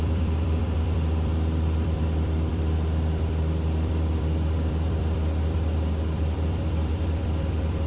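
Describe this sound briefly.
Cessna 172 Skyhawk's piston engine and propeller running steadily in cruise, heard as a constant low drone inside the cabin.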